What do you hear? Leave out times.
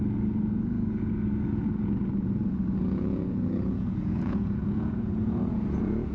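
V-twin ATV engine running hard under load while riding through mud, its pitch rising and falling with the throttle.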